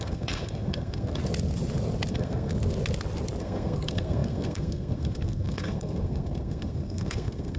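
Wood fire in a fireplace burning with a steady low rumble, broken by scattered sharp crackles and pops. The loudest pops come in the second half.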